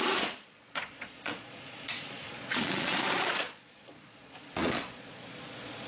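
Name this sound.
impact wrench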